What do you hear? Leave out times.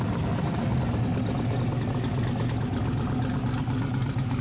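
Drag-race car engine running steadily at a loud idle.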